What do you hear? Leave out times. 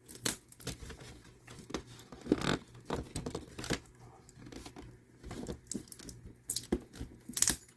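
Action-figure packaging being opened by hand: irregular tearing, scraping and crinkling of the cardboard box and its clear plastic blister tray as the tray is pulled out.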